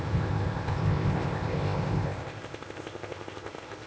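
Helicopter rotor and engine noise: a low rumble with a fast, even chop, swelling over the first couple of seconds and then easing off.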